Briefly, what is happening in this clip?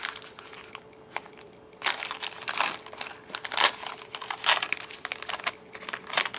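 Foil wax-pack wrapper of baseball cards crinkling and crackling as it is torn open, with irregular clicks as the cards are handled. A faint steady hum runs underneath.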